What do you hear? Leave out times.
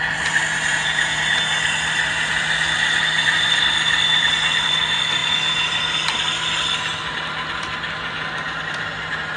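Model railway container train hauled by a model Class 47 diesel locomotive running along the track.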